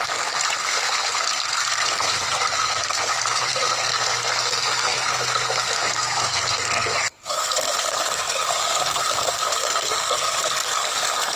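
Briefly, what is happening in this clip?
Shallow stream running over rocks.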